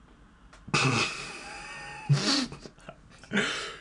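A person's high-pitched squealing, laughing cries in three outbursts, the first and longest about a second in.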